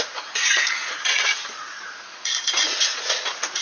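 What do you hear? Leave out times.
Metal spoons and forks clicking and scraping against steel plates as noodles are eaten, in short irregular clinks.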